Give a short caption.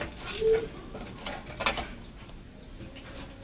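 Sleeved ATX 24-pin power cable being handled and pushed into the motherboard's power connector: a few scattered plastic clicks and knocks with cable rustle between them.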